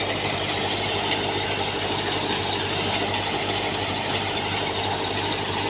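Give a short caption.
Tractor-powered wheat thresher running steadily under load, its machinery drone mixed with the tractor engine.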